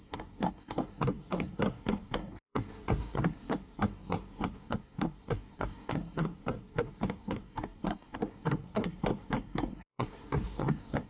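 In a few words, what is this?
footsteps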